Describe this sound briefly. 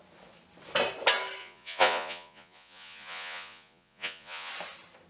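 Straw broom sweeping old wooden floorboards, with soft repeated swishes.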